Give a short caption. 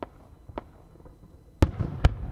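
Aerial firework shells by Hosoya Enterprise bursting in several volleys: sharp bangs and deep booms in quick succession.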